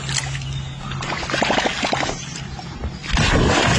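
A topwater fishing lure being worked across the surface with a few short splashy clicks. About three-quarters of the way in, a fish strikes it with a sudden, loud, churning splash that keeps going.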